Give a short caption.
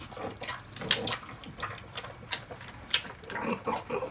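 A pug eating canned tuna from a ceramic bowl: irregular wet smacking, licking and chewing, with many short clicks as its mouth works against the bowl.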